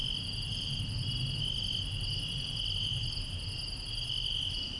Refuge Krevatia, Μπαρμπαλά, Dion, Greece - Late night mountain insects